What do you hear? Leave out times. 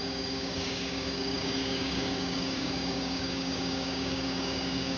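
Okuma Multus U4000 multitasking CNC lathe moving its axes with no workpiece in the chuck. Servo drives whine at steady high pitches that glide down as the B-axis milling head slows and swivels, with a few short bursts of hiss.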